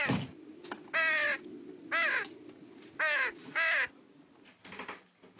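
A crow cawing five times, each caw short and about a second apart, the last two closer together. Two soft knocks follow near the end.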